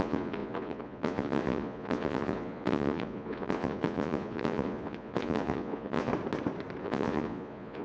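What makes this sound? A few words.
fireworks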